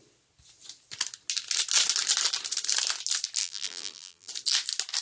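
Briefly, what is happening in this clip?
1990-91 Skybox Series II trading-card pack wrapper being torn open and crinkled by gloved hands.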